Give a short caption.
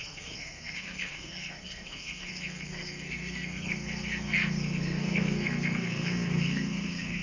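A flock of two-week-old broiler chicks peeping continuously, many short high chirps overlapping.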